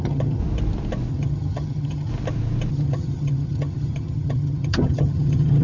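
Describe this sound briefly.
Car engine and road noise heard from inside the cabin while driving slowly, the engine note swelling and easing several times as the car speeds up and slows. There are scattered clicks and rattles.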